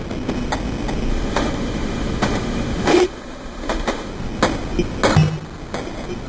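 A handful of sharp clicks, irregularly spaced over several seconds, from a toy gun's trigger and mechanism being worked; two of them are louder.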